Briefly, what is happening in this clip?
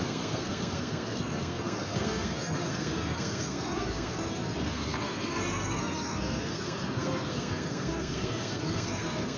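Steady rush of water spraying over dirty toy cars as they are washed.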